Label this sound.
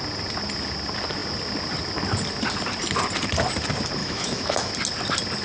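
footsteps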